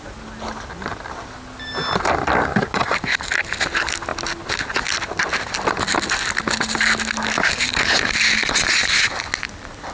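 Fingers handling a small 808 #16 keychain camera right over its built-in microphone: after a quiet stretch, a run of crackling, scraping and clicking rubs begins about one and a half seconds in and stops just before the end.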